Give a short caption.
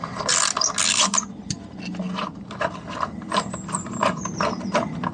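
Socket ratchet clicking in quick runs as the bolts holding a scooter's plastic airbox are undone, mixed with knocks and rattles from the plastic airbox being handled.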